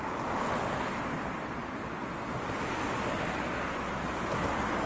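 Steady rush of motorway traffic as heavy lorries pass: an even roar of tyres and engines.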